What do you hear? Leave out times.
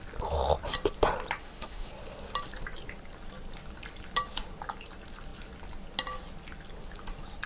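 Wooden chopsticks mixing wide Chinese glass noodles through a wet, spicy sauce in a bowl: irregular clicks and wet, sticky slaps as the noodles are lifted and turned.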